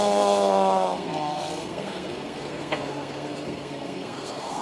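A car engine running at high revs, loud at first, then dropping in pitch and fading a little after a second in as the car moves off; a similar engine note rises again near the end.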